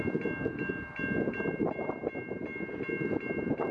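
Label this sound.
crossing bell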